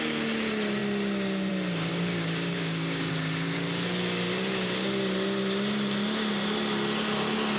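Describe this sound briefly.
John Deere super stock pulling tractor's turbocharged diesel engine running flat out under load as it drags the weight sled down the track.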